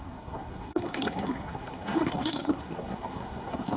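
Orange halves squeezed by hand, the juice squelching and splattering into a plastic pitcher in short, irregular spurts that begin about a second in.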